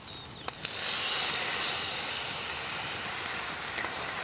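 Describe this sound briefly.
A wooden spatula stirring and scraping rice-and-herb dolmeh filling in a wide metal pan over a wood fire.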